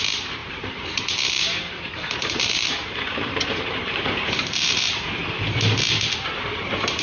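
MIG welder arc crackling in short bursts of about half a second, six or so in all, as a steel exhaust pipe is stitch-welded to its tip.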